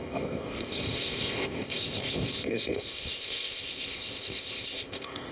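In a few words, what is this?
handling noise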